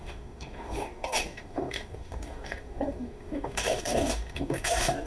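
A person drinking from a glass in gulps, with faint clicks; the gulps come thicker and louder in the last couple of seconds.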